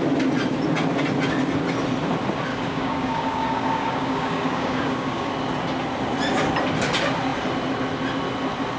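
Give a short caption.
JR Kyushu 813 series 200-subseries electric train (Toshiba GTO inverter) running at a steady speed, heard from inside near the cab: a steady hum of several even tones.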